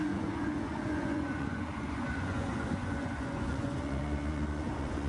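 Caterpillar 992-series wheel loader's diesel engine running steadily under load, with a steady whining tone over the engine noise.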